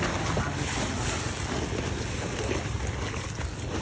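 Wind rumbling on the microphone over a steady outdoor background, with no distinct events standing out.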